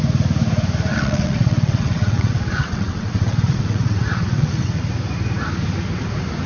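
A low, steady engine-like rumble, with a faint short chirp repeating about every second and a half.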